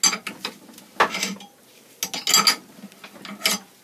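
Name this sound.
gear puller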